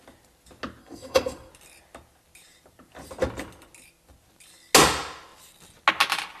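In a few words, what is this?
drill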